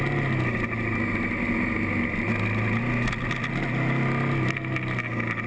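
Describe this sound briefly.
Honda CRF1000L Africa Twin's parallel-twin engine running under way. The note rises and falls with the throttle and drops off briefly several times.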